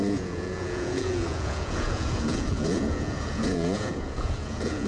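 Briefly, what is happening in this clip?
Yamaha YZ250X two-stroke dirt bike engine heard from on board while riding, its pitch climbing and dropping again and again as the throttle is opened and shut through the gears.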